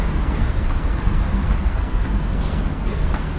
Passage von Altstadt zu Tonhalle und Hofgarten unter Aufffahrt zur Oberkasseler Brücke, nachmittags - Schritte, Aufzugsgeräusche, Strassenbahnüberfahrt, Verkehr
soundmap nrw: social ambiences/ listen to the people - in & outdoor nearfield recordings